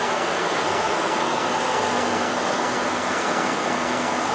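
EWS Class 66 diesel locomotive, with its two-stroke EMD V12 engine, hauling a train of hopper wagons past: a steady, loud mix of engine drone and rolling wheel noise with no clear break.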